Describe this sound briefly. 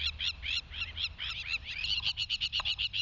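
Crowned lapwings (crowned plovers) giving alarm calls: fast runs of high, shrill repeated notes in several bouts.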